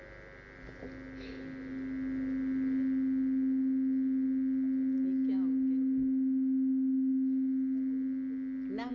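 Public-address microphone feedback: a single steady low tone that builds up over about two seconds, holds, and eases off near the end.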